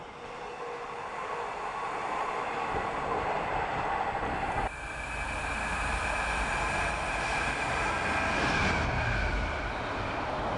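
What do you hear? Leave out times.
Freight trains passing close at speed: a Class 66 diesel locomotive heads loaded coal hopper wagons past, their wheels rumbling and clattering over the rails.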